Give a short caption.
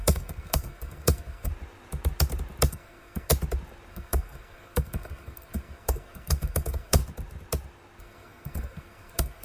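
Computer keyboard being typed on at an ordinary copy-typing pace.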